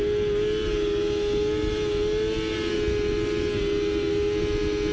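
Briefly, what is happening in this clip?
Sport motorcycle engine heard on board, held at high, steady revs.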